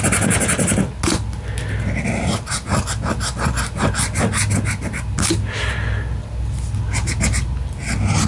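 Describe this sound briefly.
Scratch-off lottery ticket being scratched.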